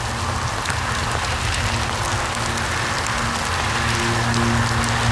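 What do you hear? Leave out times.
Steady rain falling, with scattered sharp taps of single drops, fading in and growing steadily louder.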